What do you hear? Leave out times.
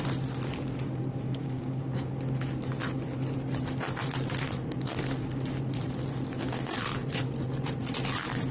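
Florist's wrapping paper crinkling and rustling as it is folded and pressed around a bouquet, with tape pulled off a roll.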